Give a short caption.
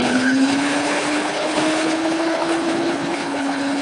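High-speed blender puréeing mango flesh.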